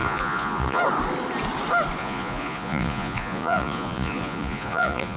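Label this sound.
goose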